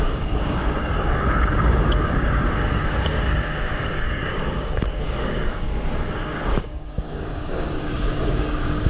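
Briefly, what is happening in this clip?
Water rushing and wind on the microphone while riding a small boat's wake at speed, over the steady drone of the jon boat's outboard motor.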